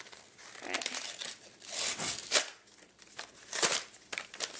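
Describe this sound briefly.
Toy packaging being torn open by hand: plastic crinkling and card tearing in irregular bursts.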